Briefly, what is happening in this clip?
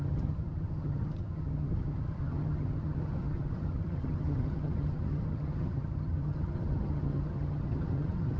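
Steady cabin noise of a 2021 Perodua Ativa 1.0 Turbo cruising at highway speed: a constant low rumble of tyres on the road and the engine running, heard from inside the car.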